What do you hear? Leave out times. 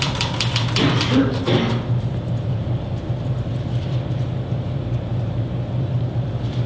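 Rapid typing on a keyboard, in several fast runs of key clicks broken by short pauses. A steady low hum runs underneath.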